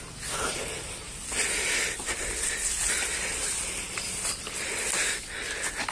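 Footsteps and rustling through dry leaves and weeds, coming in uneven patches with a few light snaps, over a steady high drone of insects.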